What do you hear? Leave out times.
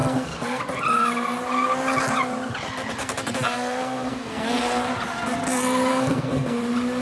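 A car doing doughnuts in thick tyre smoke.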